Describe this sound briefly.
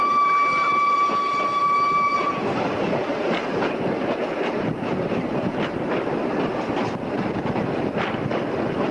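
Narrow-gauge train running, heard from a carriage: a steady rumble with wheel clatter on the rails.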